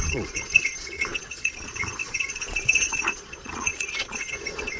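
Small bells on the pointing dogs' collars jingling irregularly as the dogs move and tug at the boar carcass, with light rustling in the dry scrub.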